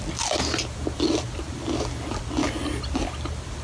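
A person biting into a raw pepper: one sharp crunch about half a second in, then several softer crunching chews.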